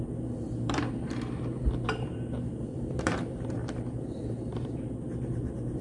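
Wax crayon colouring on paper, with a few light clicks and taps of the crayon and hand against the paper and table, mostly between a half and three seconds in.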